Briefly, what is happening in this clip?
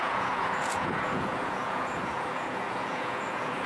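Road traffic and a landing jet airliner.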